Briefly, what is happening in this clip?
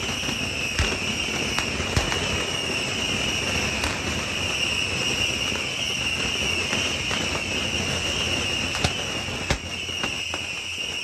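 Fireworks going off without a break: a dense crackle of many small explosions with scattered sharper bangs.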